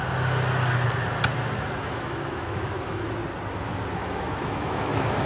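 Steady low hum of road traffic that swells about half a second in and then eases. A single small click comes near one and a half seconds in.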